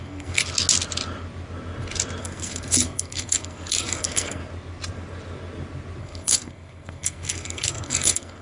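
Australian 20-cent coins clinking as they are handled one by one: a string of sharp, irregular metallic clinks, some a fraction of a second apart, others a second or two apart.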